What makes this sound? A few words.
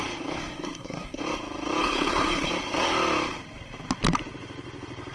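dirt bike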